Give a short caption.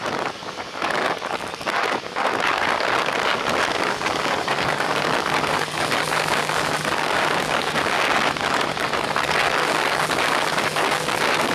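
Wind buffeting the microphone on a moving Yamaha motorcycle, gusting unevenly, with the bike's engine running underneath.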